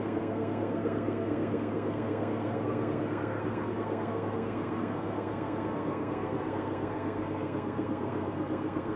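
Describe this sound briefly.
An engine idling steadily.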